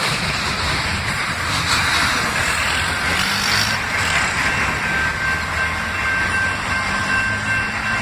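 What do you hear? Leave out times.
Freight train of tank cars and gondolas rolling past at a grade crossing, a steady rumble and rattle of wheels on rail.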